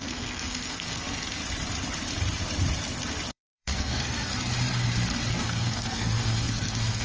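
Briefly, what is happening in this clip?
Small Roman marble wall fountain's thin jets of water splashing steadily into its stone basin.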